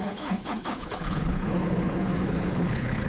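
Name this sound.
motor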